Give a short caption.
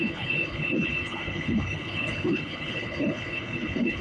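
Taksaka express train running at speed, heard inside the passenger carriage.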